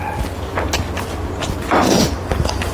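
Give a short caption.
Eating at a table: instant noodles and broth slurped from small bowls, with chopsticks and bowls clicking against each other.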